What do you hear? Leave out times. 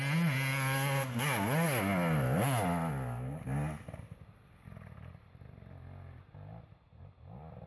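Enduro dirt bike engine revving hard as it climbs a rough hillside, its pitch rising and falling with the throttle and gear changes.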